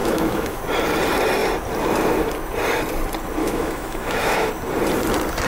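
Breathing in and out through a KF94 mask inside a plastic garbage-bag hood: a regular series of soft, muffled breath rushes, each under a second long.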